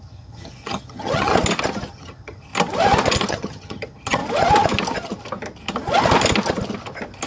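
Pull-cord cranking of a lawn mower's Briggs & Stratton engine, about five pulls roughly a second and a half apart, each a short whirring spin that rises and dies away. The engine never fires, not even a cough: a dead no-start.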